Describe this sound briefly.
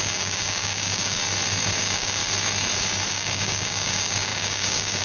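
Automatic MIG welding arc running steadily as it lays a root pass on steel pipe.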